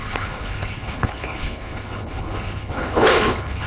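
Crickets chirping steadily. Over them come small clicks and rustles of copper wire being twisted by hand onto a ceiling fan's stator coil, with one sharp knock a little under two seconds in.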